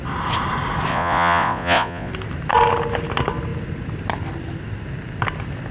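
Dry leaf litter rustling and crackling under macaques wrestling on the ground, with a soft rustle over the first two seconds and then a few sharp clicks and snaps, the loudest about three seconds in.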